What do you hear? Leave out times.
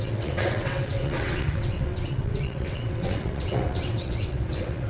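A litter of puppies suckling at their mother's teats: many small wet clicks and faint squeaks over a steady low hum.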